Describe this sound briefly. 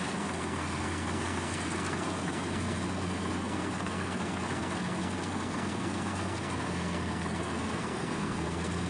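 Kubota DC70 crawler combine harvester's diesel engine and cutting and threshing machinery running steadily under load as it harvests ripe rice, a loud, even drone.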